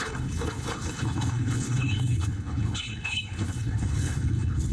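A motor vehicle engine running with a steady low rumble, and short high-pitched horn toots about two and three seconds in.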